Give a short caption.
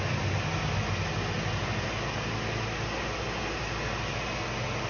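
Steady whir and hiss of a small motor blowing air, running without a break.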